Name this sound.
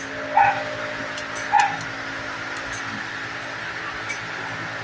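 dog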